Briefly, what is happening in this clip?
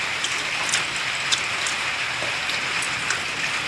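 Close-miked eating of a grilled chicken thigh: scattered wet mouth clicks and smacks from biting and chewing the meat.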